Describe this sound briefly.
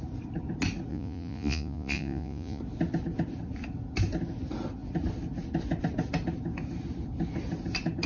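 Wooden rolling pin rolling dough flat on a plastic cutting board: irregular sharp clicks and knocks as the pin and its handles are worked back and forth, over a low steady rumble.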